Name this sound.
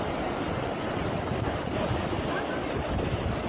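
wind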